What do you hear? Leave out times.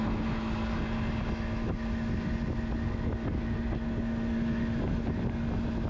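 Car driving at a steady speed: an even engine hum over low road and wind rumble. The engine note climbs slowly.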